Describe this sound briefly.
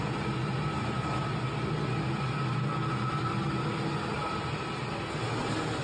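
AMFEC 510 paddle blender running empty, its electric drive turning the paddles in the stainless steel trough with a steady low hum and a faint high whine.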